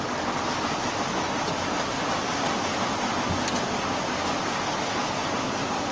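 Heat-shrink tunnel of a sleeve shrink-wrapping machine running, its hot-air blower making a steady rushing noise with a faint low hum underneath.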